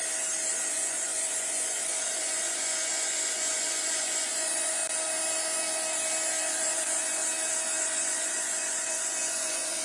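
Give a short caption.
Handheld craft heat tool running steadily, its small fan motor humming with a steady pitch under a rush of hot air, as it dries a still-wet layer of acrylic paint.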